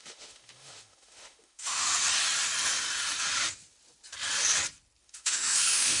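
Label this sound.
scraping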